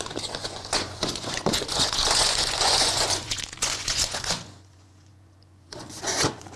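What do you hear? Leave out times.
Trading-card packaging being torn open and handled: Panini Prizm World Cup Breakaway boxes ripped open and foil card packs crinkling, in irregular bursts with a few short pauses.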